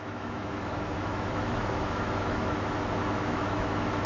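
A steady droning noise with a low hum under it. It swells in over the first second and then holds even, with a short click at the very start.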